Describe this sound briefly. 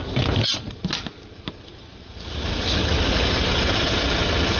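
Hyundai Porter II truck's diesel engine idling steadily.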